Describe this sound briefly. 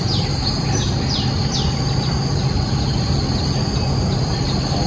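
Steady high-pitched insect drone, with many short, high, falling bird chirps scattered through it in irregular runs.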